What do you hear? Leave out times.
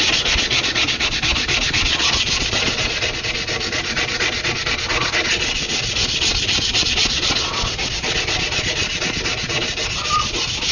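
Sandpaper rubbed by hand in rapid back-and-forth strokes over the steel head of a hewing axe, a steady scratchy hiss. The sanding takes off rust and old surface that a scotch pad would not shift, working down toward bare metal.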